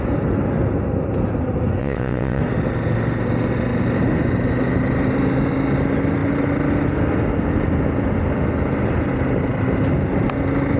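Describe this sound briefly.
Motorcycle engine running under way, its pitch rising several times as it accelerates through the gears, over a steady rush of road and wind noise.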